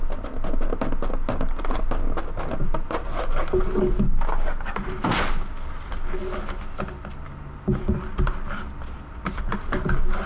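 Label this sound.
plastic wrap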